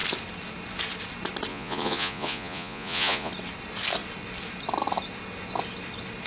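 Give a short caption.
Eastern gray squirrel chattering angrily in a live trap: many short, sharp bursts of chatter in irregular clusters with brief pauses, the agitated, stressed call of a trapped squirrel.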